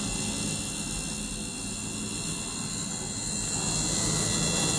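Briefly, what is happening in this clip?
Ultrasonic cleaning bath running while a small pump circulates water through a bottle standing in the bath: a steady hiss and churn of water with several steady high tones.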